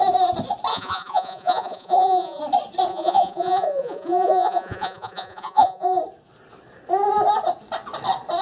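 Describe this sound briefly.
Baby laughing hard in high-pitched runs of giggles, over and over.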